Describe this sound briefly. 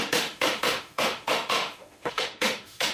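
A hammer striking wood in quick runs of blows.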